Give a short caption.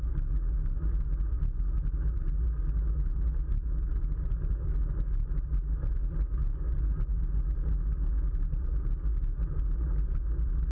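Steady wind rumble and road noise on the microphone of a camera riding along on a moving bicycle.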